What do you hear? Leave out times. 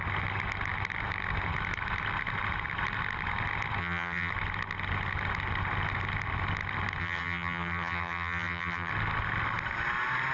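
Iame X30 125cc two-stroke kart engine heard onboard under a steady rushing noise.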